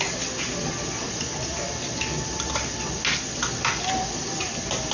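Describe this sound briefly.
Metal fork stirring and tossing carrots and potatoes in an enamelware roasting pan.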